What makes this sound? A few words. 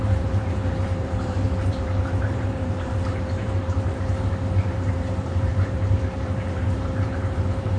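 hum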